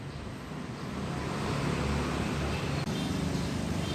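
Motor vehicle engine hum with road noise, growing louder over the first two seconds and then holding steady.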